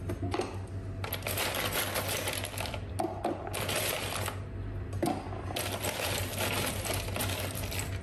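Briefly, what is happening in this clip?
Ice cubes clattering and clinking against each other and a plastic container as a hand rummages through them, in repeated irregular bursts of rattling with short pauses.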